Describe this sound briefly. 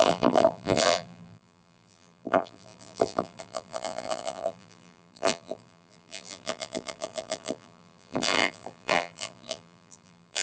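Hand work on the cast-iron parts of a Foley Automatic Filer: scattered metallic clicks, clinks and knocks as locking pliers grip a pin and rods and springs are fitted.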